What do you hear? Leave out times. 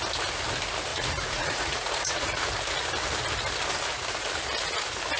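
Steady rain falling, with many individual close drops ticking sharply here and there through it.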